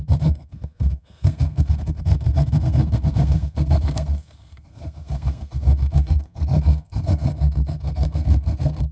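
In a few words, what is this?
hand saw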